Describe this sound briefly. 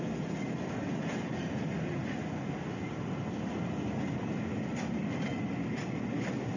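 A Class 67 diesel locomotive passing slowly with a train of Pullman coaches.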